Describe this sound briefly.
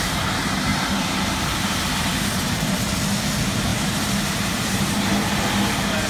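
A steady motor drone under a constant rushing hiss.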